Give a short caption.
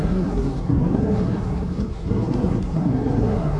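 Turbocharged Subaru EJ22 flat-four of a rally car, heard from inside the cabin, revving hard and changing gear: its pitch climbs, falls back at each shift and climbs again several times. A few short sharp cracks come between the pulls.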